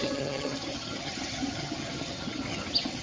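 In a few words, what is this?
bird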